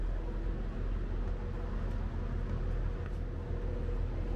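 Steady low rumble of a large railway station's train shed, with a few faint clicks now and then.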